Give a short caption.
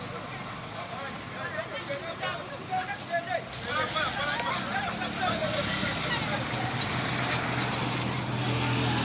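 Motorcycle engines passing along the road.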